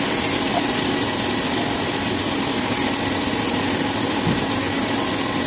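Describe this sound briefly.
Steady low hum under a constant hiss, with no distinct events.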